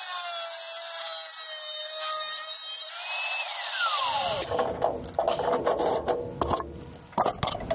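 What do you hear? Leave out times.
Corded angle grinder with a thin cut-off (zip) disc cutting through a sheet-metal lid, its motor whine over the grinding of the disc in the metal.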